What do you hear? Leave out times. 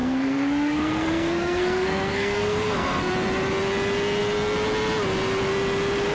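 Sportbike engine pulling hard at full throttle from a rolling start.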